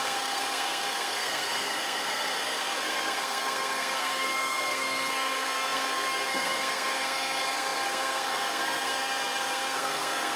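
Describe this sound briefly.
Steady electrical hum, several fixed tones over a faint hiss.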